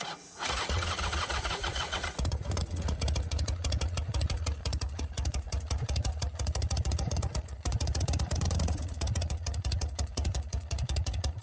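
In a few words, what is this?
motorcycle engine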